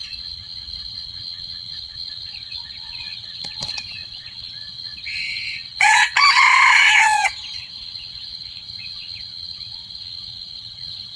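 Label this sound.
rooster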